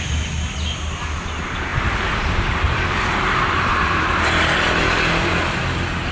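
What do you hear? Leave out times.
Diesel locomotive running, a steady low engine hum.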